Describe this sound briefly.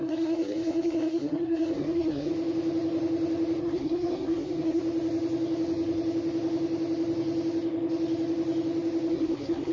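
Air spray gun hissing steadily as it sprays clear coat onto a motorcycle frame, the hiss breaking off briefly several times as the trigger is let go, over a steady low hum.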